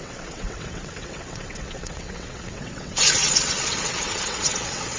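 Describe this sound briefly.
Urad dal vada batter balls dropped into hot oil.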